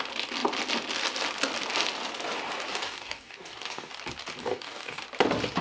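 Clear plastic zip bag crinkling and rustling as a packed tactical vest is handled and lifted out of a cardboard box, with a louder burst of rustling and knocking near the end as it comes free.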